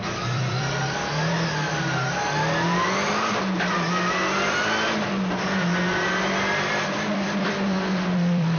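Ford Escort Cosworth WRC's turbocharged 2.0-litre four-cylinder engine, heard from inside the cockpit, accelerating hard through the gears. The pitch climbs, drops sharply at an upshift about three and a half seconds in, climbs again and shifts once more about a second and a half later, then holds at high revs.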